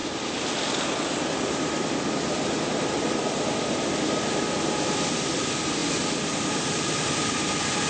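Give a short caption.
Freight train approaching behind a GE AC44CW diesel locomotive: a continuous rumble and rush that grows steadily louder as the lead unit nears.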